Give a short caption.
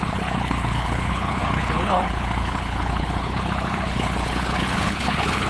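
Motorcycle engine running steadily at low speed as it wades through floodwater, with the water sloshing and splashing around it. The flood has covered the exhaust pipes and is close to reaching the spark plug.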